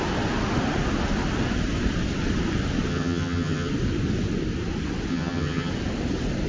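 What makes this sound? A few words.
ocean waves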